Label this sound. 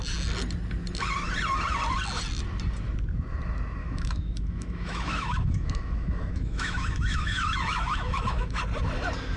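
fishing reel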